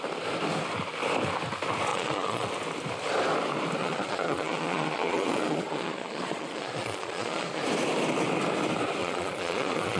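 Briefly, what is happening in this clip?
Wind buffeting the action-camera microphone over the rumble of a Rocky Mountain Blizzard fat bike's wide knobby tyres rolling on a packed-snow trail, with irregular bumps and rattles.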